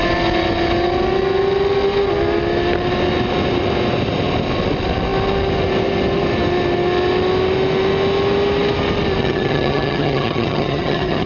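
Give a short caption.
Superbike engine at track speed under heavy wind rush.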